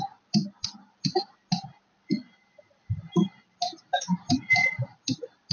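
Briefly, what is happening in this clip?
Marker pen writing on a board.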